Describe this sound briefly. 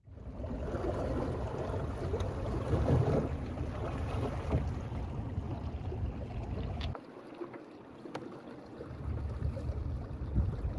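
River water moving and lapping.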